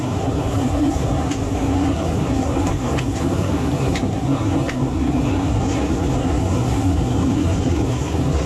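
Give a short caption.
A steady mechanical drone, like a running engine.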